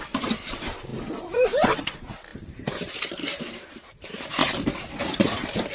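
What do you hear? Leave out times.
A dog snuffling and whining as it noses and scuffs in the dirt.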